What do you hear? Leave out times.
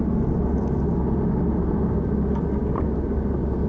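Steady low rumble of vehicle traffic on the elevated toll road overhead.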